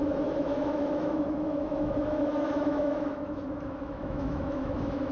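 Road traffic crossing the bridge overhead: a steady drone of tyre hum with two held tones over a low rumble.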